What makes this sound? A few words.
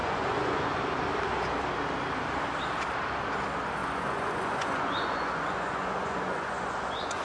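outdoor ambience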